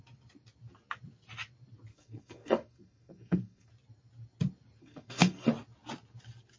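Trading cards in plastic sleeves being handled and sorted: scattered light clicks and rustles at an irregular pace, the loudest about five seconds in.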